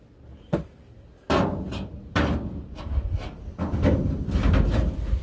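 A single sharp click. Then, from nearly one and a half seconds in, a run of irregular knocks, scrapes and rustles, like metal parts and tools being handled.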